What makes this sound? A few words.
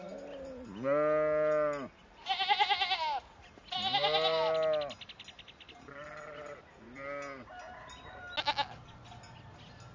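sheep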